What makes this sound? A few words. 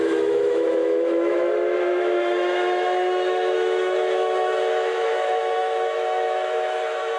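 steam whistle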